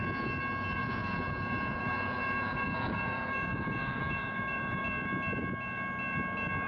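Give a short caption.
Approaching CSX freight train's air horn sounding for the grade crossing: a long steady high-pitched blast over a low rumble.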